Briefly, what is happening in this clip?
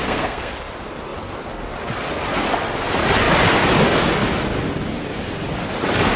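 Wind rushing over the microphone of a camera on a moving bicycle, swelling and easing in several gusts.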